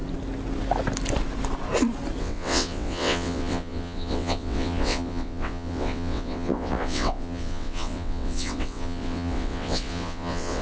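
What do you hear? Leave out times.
Close-miked mouth sounds of a person biting and chewing soft rolled food: dense wet clicks and smacks all through, over a steady low electrical hum.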